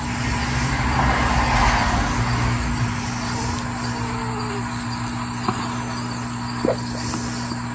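A sleeping pet snoring softly: one long snoring breath about half a second in, then quieter breathing over a faint steady hum, with two small clicks and the next breath beginning near the end.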